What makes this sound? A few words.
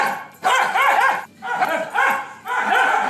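dog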